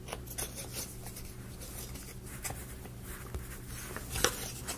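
Light clicks and scrapes of laser-cut plywood gear parts being handled and fitted together, with a sharper click about four and a half seconds in.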